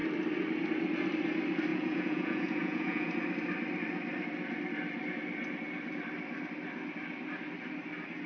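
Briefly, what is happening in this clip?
Lionel O scale model train running along the track.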